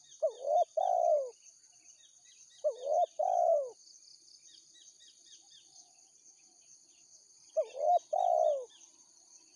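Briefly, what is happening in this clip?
Spotted dove cooing.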